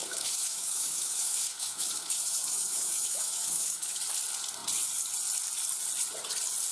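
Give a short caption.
Water tap running steadily into a bathroom sink, the stream splashing over hands being rinsed under it.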